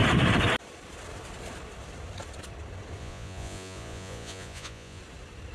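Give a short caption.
Steady outdoor wind noise around the spinning homebuilt wind turbine.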